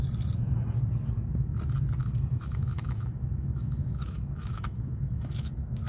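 Aerosol can of PB Blaster penetrating oil sprayed through its straw in several short hissing bursts, soaking rusted strut bolts before they are broken loose. A steady low hum runs underneath.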